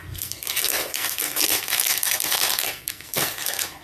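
Clear plastic wrapping around stacks of football stickers crinkling and rustling as it is handled, in irregular bursts with a brief lull after about three seconds.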